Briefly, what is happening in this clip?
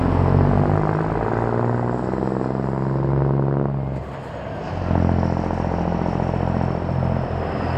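Scania NextGen S500's straight-six diesel running through an open exhaust as the truck pulls away and accelerates.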